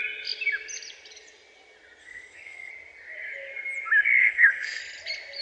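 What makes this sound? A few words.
songbird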